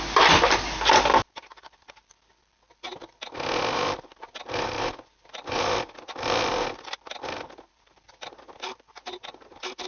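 Domestic sewing machine stitching in a string of faint, short runs of about half a second each, from about three seconds in. Before that, fabric and clips are handled briefly, then there is a moment of silence.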